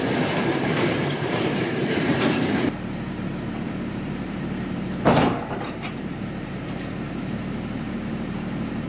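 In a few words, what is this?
farm machinery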